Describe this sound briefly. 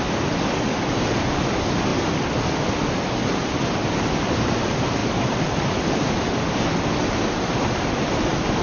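River rapids spilling in a short white-water cascade between boulders: a steady, unbroken rush of water.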